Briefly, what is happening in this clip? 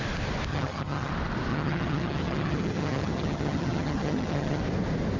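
Loud, steady rush of wind over the microphone of a BASE jumper in flight, with burning flares strapped to him.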